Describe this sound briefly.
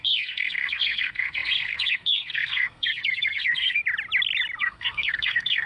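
A flock of purple martins calling at close range.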